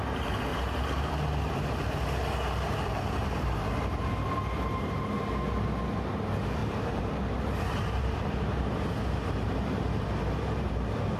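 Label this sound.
car engine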